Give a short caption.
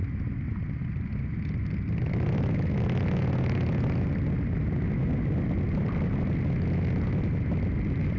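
Motorcycle engine running under way, with wind rushing over the bike-mounted camera's microphone.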